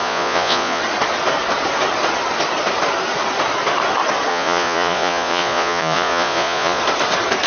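Steady rushing noise of running water, with a few faint wet clicks as fingers handle an opened freshwater mussel's flesh and shell. A louder cluster of clicks comes near the end.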